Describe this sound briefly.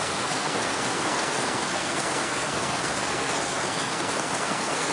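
Steady heavy rain falling, with water dripping from the edge of the porch roof.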